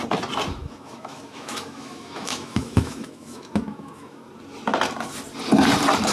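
Cardboard box being opened by hand: scattered light taps and scrapes of the cardboard flaps, then louder rustling of cardboard and plastic packing near the end as a hand reaches into the box.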